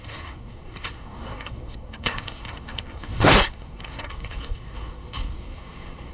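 A single loud thump right at the recording device about halfway through, from its desk or the device being bumped. Around it, faint classroom rustling with a few small clicks.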